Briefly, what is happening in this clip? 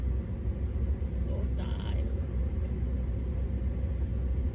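Steady low rumble inside a stationary car's cabin, typical of the car running while parked, with a few brief faint voice-like sounds scattered through it.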